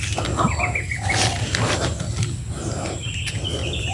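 Wild birds chirping and calling in short high notes, with a quick run of notes about a second in, over rustling and light clicks as the scoped rifle is swung around.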